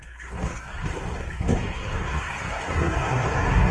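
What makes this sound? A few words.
jeep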